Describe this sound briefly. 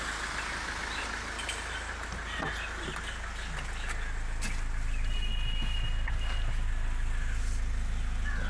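Mahindra Scorpio's engine idling steadily.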